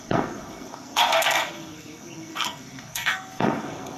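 Five or six sharp metal clinks, each with a short ring, spread over a few seconds: a steel hand tool knocking against the cam sprocket and chain inside the open cylinder head of a small single-cylinder motorcycle engine.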